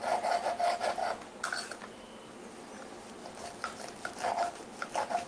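Knife sawing back and forth through a cooked steak, the blade rasping against the meat in quick strokes. The strokes come in two spells, with a lull in the middle.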